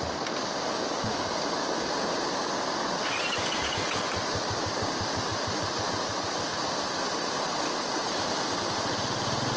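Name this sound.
firework fountain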